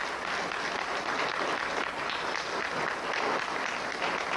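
Audience clapping for a graduate whose name has just been called, with the separate claps of a fairly small crowd distinct and keeping on steadily.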